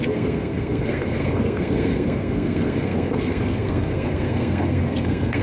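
Steady low rumble of a large crowd walking outdoors, with wind buffeting the microphone; faint scattered ticks and one sharp click about five seconds in.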